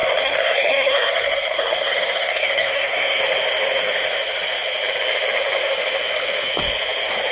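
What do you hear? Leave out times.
Steady night chorus of insects in a rice paddy, an even, unchanging sound layered in several high pitches, with a few faint knocks.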